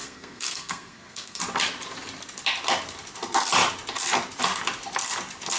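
Ratcheting torque wrench clicking in short runs of strokes as it tightens a crank arm's pinch bolts, still short of the set torque.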